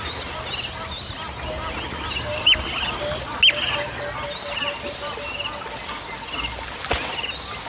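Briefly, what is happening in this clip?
Wild birds calling.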